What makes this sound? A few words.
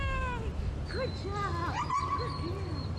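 human voice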